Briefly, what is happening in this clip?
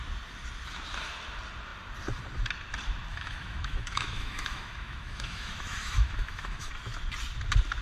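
Ice hockey skate blades carving and scraping the ice, with the low rumble of motion and air on a player-worn camera.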